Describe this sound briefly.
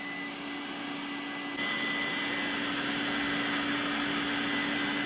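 Electric stand mixer with a wire whisk whipping egg whites in a glass bowl.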